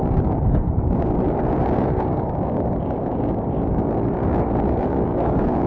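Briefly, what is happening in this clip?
Motorcycle engine pulling away and accelerating through the gears.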